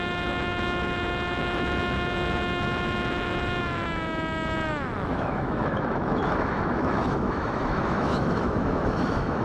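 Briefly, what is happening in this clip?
Onboard sound of a Popwing foam flying wing in flight: its electric motor and propeller whine at a steady pitch.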